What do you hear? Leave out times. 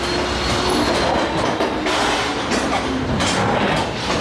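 Long steel rebar being slid and dragged along the steel table of a rebar bending machine: continuous metal scraping with clanks and short squeals of steel on steel.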